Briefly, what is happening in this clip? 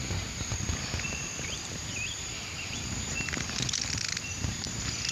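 Outdoor wildlife ambience.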